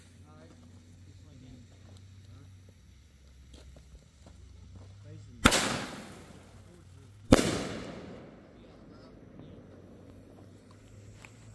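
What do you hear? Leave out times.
Consumer aerial fireworks: the last of a shell burst fading away.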